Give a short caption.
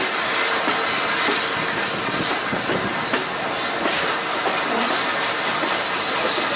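Steam-hauled passenger train running into a station, heard from an open carriage window just behind the locomotive: a steady rush of steam hiss and wheel-on-rail noise, with faint clacks of the wheels over rail joints.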